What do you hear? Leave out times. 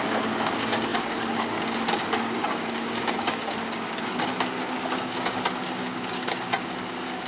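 MTZ-952 tractor's turbo-diesel engine running steadily under load while pulling an SN-4B four-row potato planter, whose working mechanism gives off irregular clicks and rattles. The sound slowly gets quieter as the tractor moves away.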